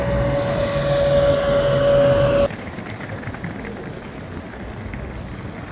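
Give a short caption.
A jet aircraft passing close by.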